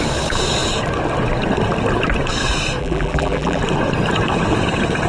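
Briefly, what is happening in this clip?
Underwater reef ambience recorded on a dive.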